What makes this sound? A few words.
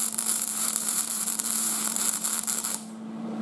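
MIG welder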